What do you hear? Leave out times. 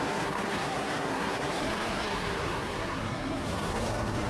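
Ocean surf: waves breaking and churning in a steady rush, starting suddenly.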